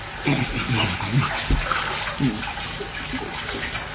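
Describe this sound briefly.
A man eating fried chicken: chewing and mouth noises, with a few short murmured voice sounds and a couple of sharp clicks.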